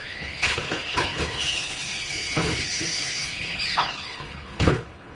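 A small motor whirring, rising in pitch as it spins up, running steadily for about three seconds, then winding down. Several knocks are heard over it, and a loud sharp knock comes about four and a half seconds in.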